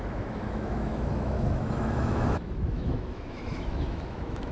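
City bus passing close by in traffic: a low engine rumble with road noise, and a loud hiss that cuts off suddenly about two and a half seconds in.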